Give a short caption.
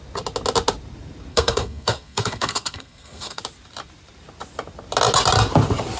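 Hands handling and turning a glossy cardboard gift box, fingers rubbing and scratching across its surface with scattered light taps.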